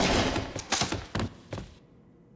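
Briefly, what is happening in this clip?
Revolver gunshots ringing out with a long echo in a large empty warehouse.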